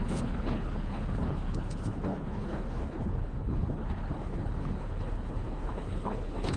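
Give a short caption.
Heavy tow truck's diesel engine running, heard from inside the cab as a loud, steady low drone.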